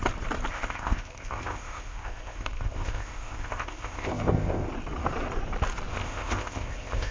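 Mountain bike descending a dirt singletrack: tyres on dirt and the bike rattling in quick clicks over the rough ground, under a steady rush of wind on the microphone, with a louder low rumble about four and a half seconds in.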